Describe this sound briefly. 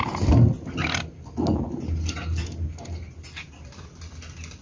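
Java sparrows moving about and bathing in an aviary make scattered sharp clicks and short chips at an irregular pace.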